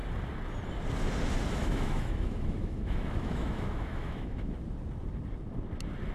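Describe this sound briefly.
Airflow buffeting an action camera's microphone in flight under a tandem paraglider.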